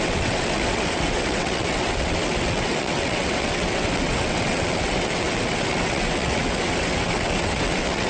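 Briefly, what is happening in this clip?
Rapids of a river rushing over rock ledges, a steady loud rush of water.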